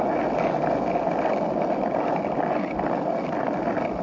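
Skateboard wheels rolling steadily over rough asphalt, a continuous loud rolling rumble.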